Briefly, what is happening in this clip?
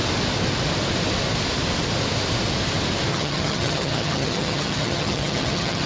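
Steady rush of whitewater: the Potomac River's Great Falls pouring through rocky channels and rapids, an even, unbroken noise across all pitches.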